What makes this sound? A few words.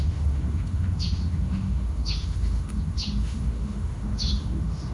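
bird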